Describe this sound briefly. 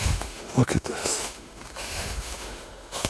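Footsteps crunching through dry fallen leaves, several separate steps in an uneven walking rhythm.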